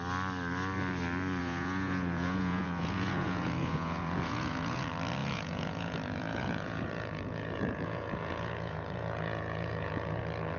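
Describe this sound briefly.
Quad ATV engines revving up and down as the machines climb a sand dune, the pitch rising and falling with the throttle.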